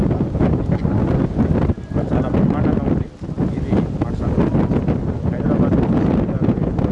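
Wind buffeting the microphone hard and unevenly, with a man's voice muffled underneath.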